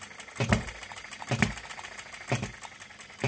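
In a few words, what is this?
model engine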